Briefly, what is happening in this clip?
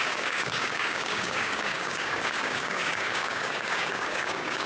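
Audience applauding.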